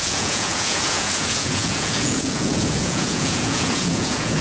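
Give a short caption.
Thunderstorm: steady rain hissing throughout, with thunder rumbling low underneath and swelling up several times.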